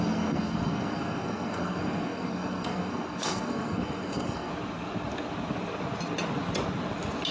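A few sharp metallic clicks from a socket wrench on an extension bar working the cylinder-head nuts of a motorcycle engine, the loudest about three and a half seconds in, over a steady background hum.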